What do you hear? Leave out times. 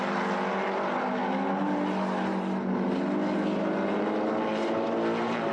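Several drift cars sliding in a group, engines revving hard and rising and falling in pitch with the throttle over a steady hiss of tire squeal.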